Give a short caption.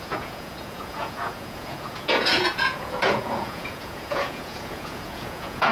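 Ceramic dishes and metal cutlery being handled.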